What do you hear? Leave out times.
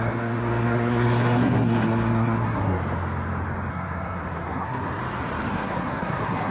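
Engine and road noise of a moving road vehicle.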